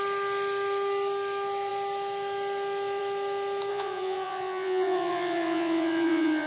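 Water-cooled 2.2 kW CNC spindle running steadily on its VFD at 400 Hz, about 24,000 rpm, with a steady whine. About three and a half seconds in, the drive is stopped and ramps the spindle down, and the whine falls steadily in pitch.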